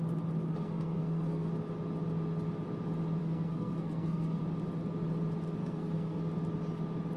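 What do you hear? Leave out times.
Airbus A319 cabin noise during descent: steady jet engine drone and rushing airflow with a low hum and a higher whine.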